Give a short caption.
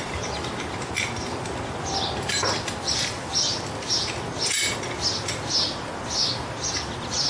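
Small steel parts of a metal rope bracket clinking as the plate and nuts are fitted onto its U-bolts by hand, with a few sharper clinks.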